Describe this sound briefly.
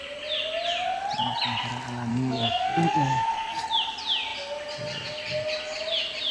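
Tropical forest wildlife calling.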